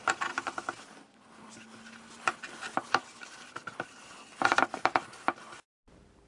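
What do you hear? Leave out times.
A cloth rubbing boiled linseed oil onto a walnut tray: a steady rubbing hiss with scattered clicks and knocks.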